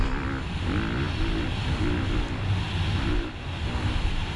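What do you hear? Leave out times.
Off-road dirt bike engine ridden hard, revving up and easing off again and again as the throttle opens and closes, with a few short drops where the throttle is cut. Heard from a helmet-mounted camera, with a steady low rumble of wind on the microphone.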